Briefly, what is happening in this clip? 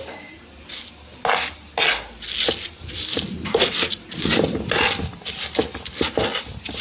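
Stone pestle pounding and grinding chillies, garlic and shallots in a flat cobek mortar to make a spice paste.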